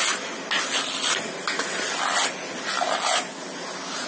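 Long hair being combed out to remove excess dry-shampoo powder: a series of short scratchy strokes, with a sharp click about two-thirds of a second in.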